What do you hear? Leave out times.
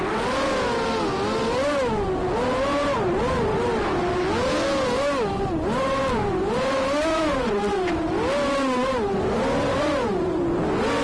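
Armattan F1-4B racing quadcopter's four Cobra 2204 2300KV brushless motors whining, the pitch swooping up and down constantly with rapid throttle changes in flight.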